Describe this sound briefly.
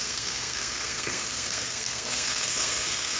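Turkey bacon strips and sausage patties sizzling on an electric griddle.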